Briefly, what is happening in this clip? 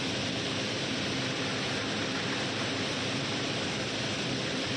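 Gravel pouring steadily through a barge's unloading chute, a continuous rushing hiss, over a steady hum of machinery.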